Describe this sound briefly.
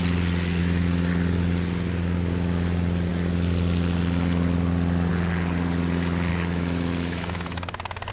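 Robinson R22 Beta helicopter in flight, its two-blade main rotor and piston engine giving a steady low hum that slowly fades as it moves away after takeoff.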